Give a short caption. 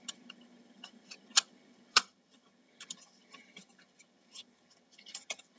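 Scattered small clicks and light handling noises from a plastic CD case being opened and handled.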